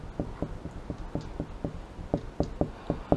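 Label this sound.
game dial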